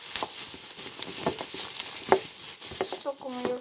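Plastic bags crinkling and rustling as they are handled, with scattered sharp crackles.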